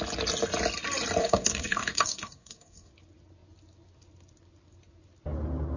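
Milky yeast mixture poured from a glass measuring cup into a stainless steel mixing bowl, splashing and trickling for about two and a half seconds, then stopping. A steady low-pitched hum comes in near the end.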